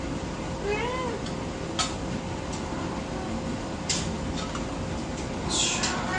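A house cat meows once, a short arching call about half a second in. Sharp clicks and knocks from tin cans being handled over a pan come and go, with a louder scraping burst near the end.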